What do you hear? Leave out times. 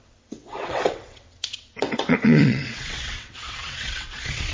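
Hands opening a 2018 Panini Contenders Optic Football hobby box, with wrapping and cardboard rubbing and crinkling.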